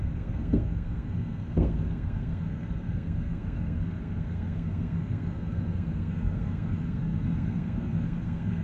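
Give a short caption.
Electric train running along the track, heard from the cab: a steady low rumble with sharp knocks of the wheels over the rails.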